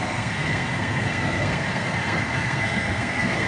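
USATC S160 2-8-0 steam locomotive moving slowly: a steady hiss over a low rumble, with no distinct exhaust beats.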